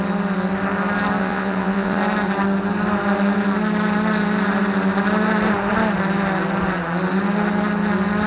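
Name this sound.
drone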